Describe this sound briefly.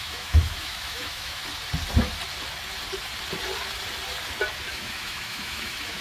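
Shredded raw potatoes sizzling steadily in hot cooking oil in a frying pan, with a few sharp knocks of utensils against the pan.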